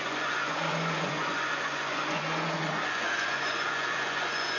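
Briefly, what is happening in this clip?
Small electric motor of a 1979 Kenner Betty Crocker toy juicer-blender running steadily, turning the citrus reamer while half an orange is pressed down onto it. The hum's pitch steps up and down a few times as the pressure on the fruit changes.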